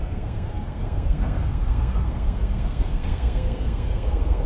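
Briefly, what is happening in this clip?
Steady low rumble of a train running on the steel elevated railway overhead, mixed with street traffic noise.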